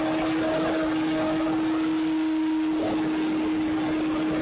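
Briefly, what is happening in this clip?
Onboard sound of an E-flite Pitts S-1S 850mm electric RC biplane's brushless motor and propeller, running on a 4S battery.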